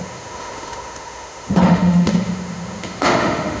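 A cricket bowling machine delivers a ball with a loud thump followed by a short steady hum, and about a second and a half later the batter's bat strikes the ball with a sharp knock.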